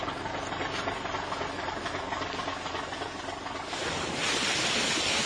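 Motorboat running at cruising speed at sea: a steady engine hum under the rush of water along the hull. A little past three and a half seconds in, a louder hiss of spray thrown off the bow takes over.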